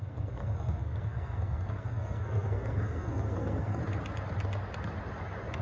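ACME model E626 electric locomotive and its loaded flat wagons running along the model railway track: a steady low rolling rumble that cuts in just after the start, with quick clicks of wheels over rail joints from about four seconds in.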